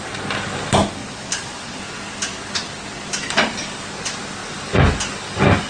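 NSM ES160 jukebox's record-changer mechanism clicking and ticking as it returns the played single to the record magazine, with a few louder clunks, the loudest about four and a half seconds in.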